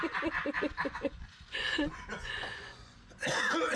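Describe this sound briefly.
A person laughing: a long run of quick, rhythmic laughs.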